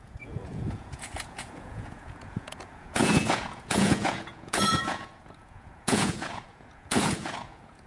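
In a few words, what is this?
shotgun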